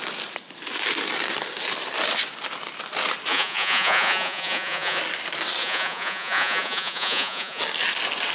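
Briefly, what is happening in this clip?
Green masking tape coated in dried PlastiDip being peeled off a tire's sidewall, giving a run of small, irregular crackles as it pulls away.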